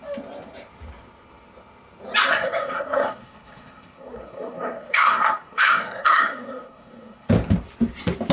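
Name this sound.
puppy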